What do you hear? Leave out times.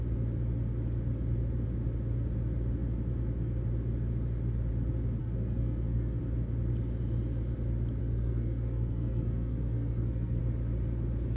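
Steady low rumble with a faint constant hum, unchanging throughout.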